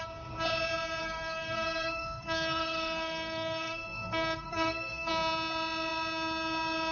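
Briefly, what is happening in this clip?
Diesel train horn sounding long held blasts with brief breaks.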